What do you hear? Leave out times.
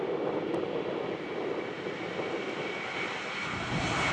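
Boeing 737-900 jet engines (CFM56-7B turbofans) at takeoff power on the takeoff roll. A high fan whine comes first.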